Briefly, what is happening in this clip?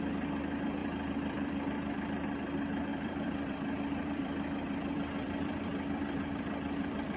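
A steady mechanical hum with a strong low tone and overtones over a broad noise.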